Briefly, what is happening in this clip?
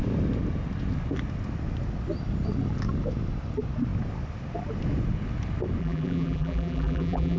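Wind buffeting the microphone: a low rumble that swells and eases in gusts.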